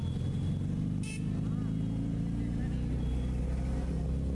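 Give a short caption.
Motorcycle engines running during a group ride on a town road.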